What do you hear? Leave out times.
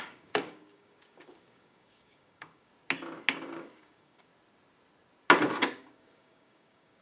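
A soft-faced mallet tapping the metal lathe's compound rest, nudging its angle to set the crown taper for a pulley. The sharp knocks come in three groups of two or three, each with a short metallic ring.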